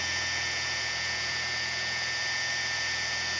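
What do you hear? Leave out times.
Metabo KHA 18 LTX BL 24 cordless rotary hammer in drill-only mode, percussion disengaged, running steadily as a 10 mm steel bit bores into steel without a pilot hole: a continuous motor-and-gear whine with a steady high tone over a low hum.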